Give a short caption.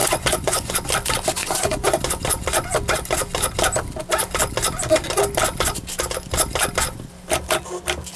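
Juki 1541 walking-foot industrial sewing machine turned slowly by hand through thick leather, giving irregular clicks from the needle and feed mechanism with rubbing and scraping of the leather and fabric being pushed along by hand. The material will not feed on its own, so it is advanced a little at a time between stitches.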